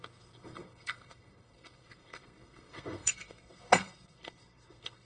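A person chewing a mouthful of coleslaw, faint, with a couple of sharp clicks about three seconds in.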